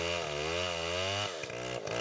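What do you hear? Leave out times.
A large two-stroke gas chainsaw cutting into a thick tree trunk.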